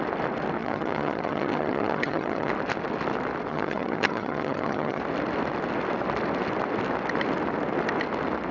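Steady rush of wind over the microphone and road noise from a bicycle riding downhill on asphalt at about 16 to 24 mph, with a few faint clicks.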